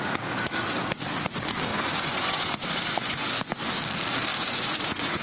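Aerial fireworks display: many sharp bangs of shells bursting at irregular intervals over a continuous crackling hiss.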